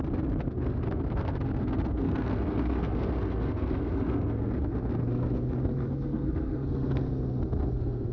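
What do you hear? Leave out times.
Caterham Super 7 engine running at track speed, its note rising and falling, heard from the open cockpit with heavy wind buffeting on the microphone.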